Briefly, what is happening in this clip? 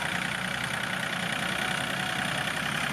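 Yanmar EF393T 39-horsepower tractor's diesel engine running steadily as the tractor pushes and levels soil with its front blade.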